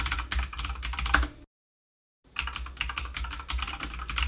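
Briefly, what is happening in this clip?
Typing on a computer keyboard: a quick run of keystroke clicks over a steady low hum.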